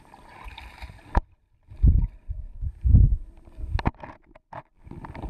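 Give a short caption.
Muffled river water heard through a waterproof camera's housing held underwater.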